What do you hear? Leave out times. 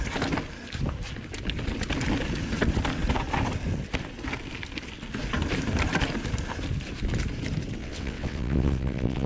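Mountain bike riding a rooty dirt trail: an irregular run of clattering knocks as the bike rattles over roots and rough ground, over a heavy low rumble of wind on the camera microphone.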